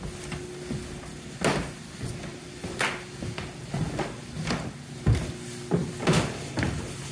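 Footsteps on bare wooden stairs: a few scattered knocks at first, then closer, louder thuds about one to two a second from about five seconds in as someone climbs. A faint steady hum runs underneath.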